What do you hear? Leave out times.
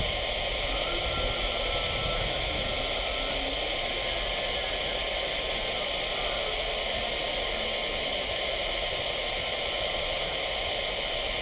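Steady rushing roar of a twin-jet airliner's engines at takeoff power, heard from far off with little change.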